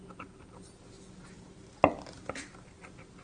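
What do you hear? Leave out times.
A cleaver cutting through bread dough.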